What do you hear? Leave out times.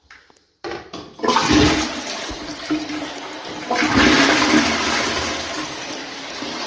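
A newly fitted close-coupled toilet is flushed.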